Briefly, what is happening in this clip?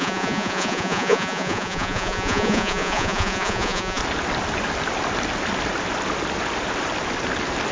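Steady water noise at the rocky edge of a lake.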